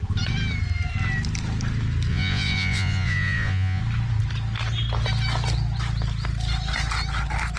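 A cat meowing twice, each call a little over a second long and falling in pitch. Light clicks and taps from the knife and fish being handled on a wooden block run alongside.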